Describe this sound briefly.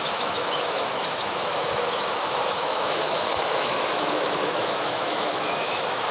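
Outdoor ambience: a steady rushing background noise with faint, scattered bird chirps.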